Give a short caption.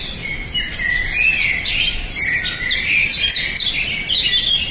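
A chorus of small birds chirping and twittering without pause, many short, high calls overlapping.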